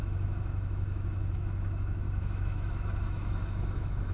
ooij, rhine, stone polder
On a stone polder at the river rhine - which is here called - de wal. The sound of the ships passing by and the water gurgle in between the stones. In the distance the waves on the nearby sand beach on a fresh mild windy day in fall.
international ambiences and topographic field recordings
Haalderen, The Netherlands, 4 November 2011, 15:37